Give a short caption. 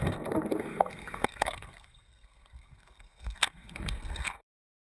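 Sea water sloshing and gurgling around a waterproof action camera's housing at the ocean surface, with a few sharp knocks against the housing.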